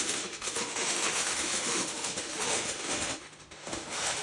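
Tissue paper rustling and crinkling as hands unfold and lift the wrapping inside a shoebox, dense for about three seconds, then easing, with a shorter burst near the end.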